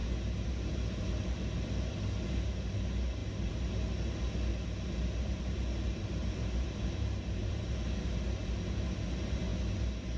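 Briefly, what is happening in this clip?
Steady cockpit noise of an A-10 Thunderbolt II in flight, heard from inside the canopy: a constant low rumble from its twin turbofan engines under an even rush of airflow, with no change through the whole stretch.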